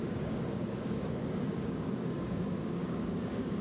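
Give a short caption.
Airbus A380's four Engine Alliance GP7200 turbofans running at taxi thrust as the jet rolls slowly past. The sound is loud and steady, a low hum with a faint high whine over it.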